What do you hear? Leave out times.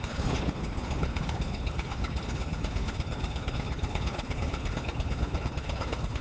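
Liebherr R 942 crawler excavator's diesel engine running steadily under load as it digs and loads a dump truck.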